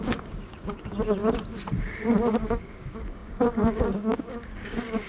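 Flies buzzing close to the microphone, the buzz rising and falling in pitch as they come and go, with a few sharp clicks.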